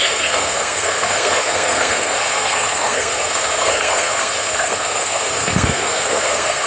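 Steady rushing of a shallow, muddy stream flowing past, with a thin, constant high tone over it and a brief low bump about five and a half seconds in.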